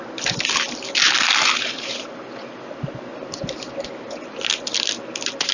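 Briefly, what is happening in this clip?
Trading-card pack wrappers crinkling and tearing open, with cards being handled.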